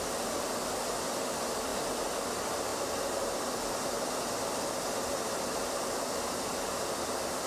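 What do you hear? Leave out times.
Steady, even rushing noise with no distinct tone or rhythm.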